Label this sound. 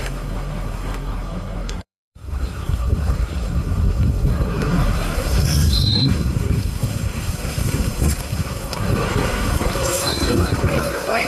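car engine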